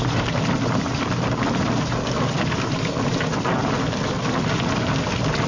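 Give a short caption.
Rite Farm Extra Large Pro Plucker running: its electric motor spins the rubber-fingered drum as scalded Cornish Cross chickens tumble against the fingers under a spray of hose water, a loud, steady churning noise with a low hum.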